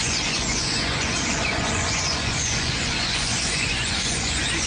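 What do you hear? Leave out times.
A dense chatter of many small birds calling at once, made of short, high chirps that fall in pitch.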